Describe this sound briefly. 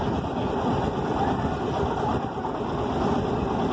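Passenger train coaches rolling past slowly as the express pulls into the station, with a steady rumble and rattle of the wheels on the rails.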